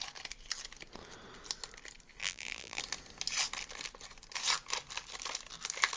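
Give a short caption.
Wrapper of a 2018 Panini Revolution Basketball hobby pack being torn open and crinkled by hand, with irregular crackling throughout.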